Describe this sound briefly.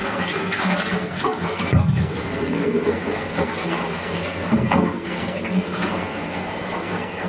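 Tap water running and splashing over a clay water pot (gagri) as it is washed and rubbed by hand in a sink, with a few sharp knocks.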